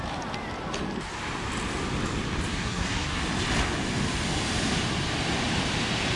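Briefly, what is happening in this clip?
Pacific Ocean surf breaking on a pebble beach: a steady, loud rush of waves with a heavy low rumble, with wind buffeting the microphone.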